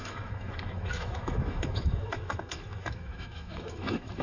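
Sparse light clicks and taps of hands working a plastic under-dash panel and its fasteners back into place, with three sharp clicks close together about two seconds in, over a faint low hum.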